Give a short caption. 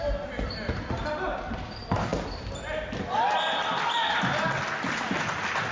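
Floorball game in an indoor sports hall: players shouting, with the clack of sticks and the plastic ball on the hard floor.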